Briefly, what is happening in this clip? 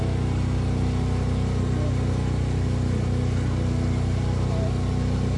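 Small boat's outboard motor running steadily as the boat moves along the water.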